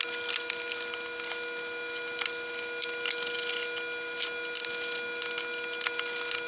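Irregular clicks and short scraping sounds of a pick prying adhesive rubber feet off the plastic underside of a battery charger. A steady background hum runs underneath.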